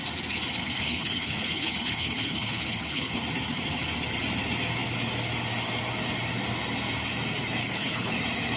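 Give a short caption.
New Holland 8070 combine harvester running steadily under load while cutting and threshing a standing crop: a continuous loud engine drone with the whirr of the header and threshing machinery.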